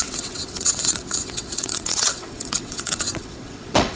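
Close handling noise: jacket fabric rustling and irregular clicks and scrapes as the camera is touched and adjusted, the loudest click about two and a quarter seconds in.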